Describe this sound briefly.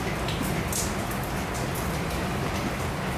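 Steady rain hiss with scattered small clicks.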